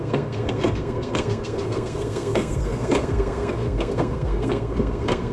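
Brother GS1700 electric sewing machine running slowly while stitching a button on: a low motor hum with a sharp click from the needle mechanism on each stitch, about twice a second.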